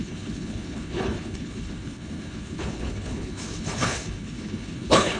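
Steady low hum and hiss, with a handful of short knocks and clatters; the loudest comes about five seconds in.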